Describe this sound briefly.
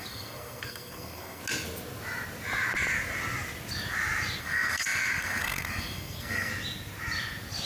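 Birds calling over and over in the background. A few sharp clicks cut through.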